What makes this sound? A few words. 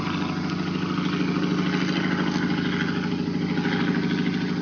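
engine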